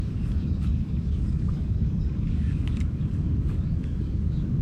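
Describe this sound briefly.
Outdoor ambience on open water: a steady low rumble with faint distant bird calls and a few soft ticks.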